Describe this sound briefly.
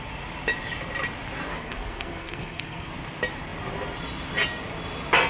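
Sabudana vadas frying in hot oil in a steel kadai with a steady sizzle.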